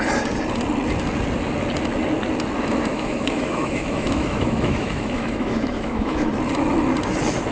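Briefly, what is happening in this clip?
Giant Trance E+3 electric mountain bike riding down a dirt trail: steady tyre noise over the ground and rattling from the bike, with occasional sharp knocks, and wind on the microphone.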